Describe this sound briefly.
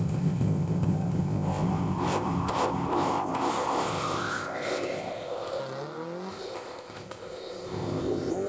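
Fiat Coupe Turbo's engine revving hard through a slalom, its pitch climbing and falling again and again as the car accelerates, lifts off and changes gear.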